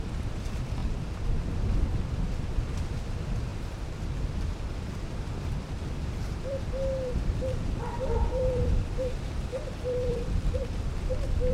Via Aldo Moro, Sassoleone BO, Italy - Trees in the wind, toward the valley
Trees in the wind, toward the valley, recorded with a Sony PCM-M10